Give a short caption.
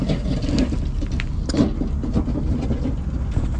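Water at the boil in a stainless steel kettle heated on a gas heater: a steady low rumble with irregular crackling and popping from the bubbles.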